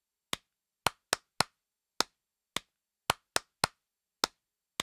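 Recorded hand claps played back in a loop: about fifteen sharp single claps in an uneven, repeating rhythm, with silence between them.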